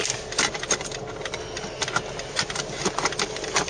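A run of irregular light clicks and taps, a few a second, with no steady rhythm.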